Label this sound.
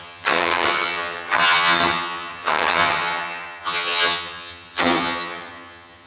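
ash rake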